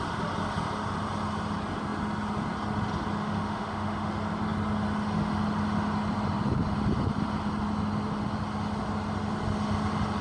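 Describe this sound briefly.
Single-drum road roller's diesel engine running at a steady hum as the machine drives slowly forward.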